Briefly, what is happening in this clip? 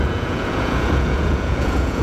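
Honda CRF250L's single-cylinder four-stroke engine running under way.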